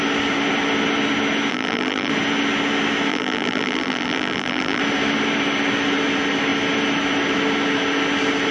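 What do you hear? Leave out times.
Mori Seiki MV-40 CNC vertical machining center running with a steady hum.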